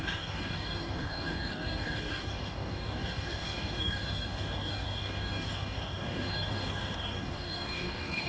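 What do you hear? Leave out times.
Diesel locomotives rolling slowly past, their engines running with a steady low drone.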